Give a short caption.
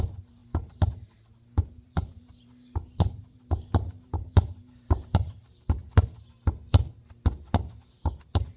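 A football kicked repeatedly against a brick wall and bouncing back, making a run of sharp thuds.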